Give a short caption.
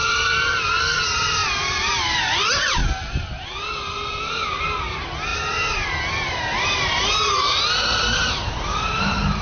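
GEPRC CineLog35 cinewhoop drone in flight: its brushless motors and propellers whine, the pitch rising and falling all the time with the throttle and sweeping up sharply on punches.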